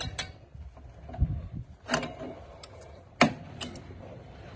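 A handful of sharp metallic clicks and snaps, the loudest about three and a half seconds in, from fitting the lower return spring between a drum brake's shoes.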